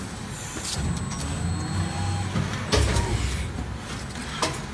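High-speed plastic-spoon injection molding machine and its take-out robot arm running, with a steady low mechanical rumble and a few sharp clacks spaced a second or two apart as the arm and mold move.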